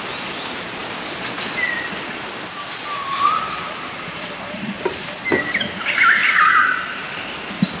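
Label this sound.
bird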